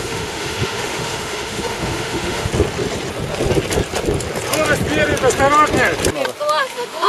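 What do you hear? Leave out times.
Wind buffeting the camera microphone over the rattle and tyre noise of mountain bikes riding a dirt track.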